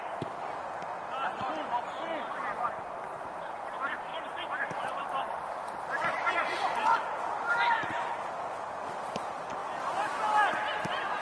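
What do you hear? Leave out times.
Men's voices talking indistinctly on and off.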